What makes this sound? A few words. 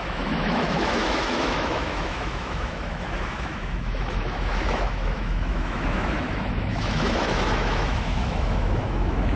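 waves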